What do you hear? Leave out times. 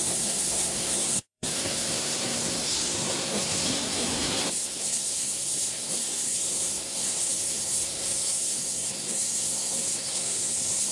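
Automatic zipper slider assembly machine running.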